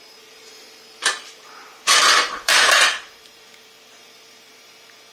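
A person dropping from standing down onto a carpeted floor into a split, using dip bars for support: a brief rustle about a second in, then a loud scuffling thud at about two seconds and a second knock just after, as he loses his balance on the way down.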